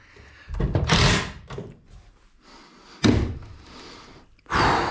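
Thuds and knocks from work on a wooden 2x4 bed frame inside an enclosed lifeboat's hull. A rustling scrape comes about a second in, a sharp knock a little after three seconds, and another thud near the end.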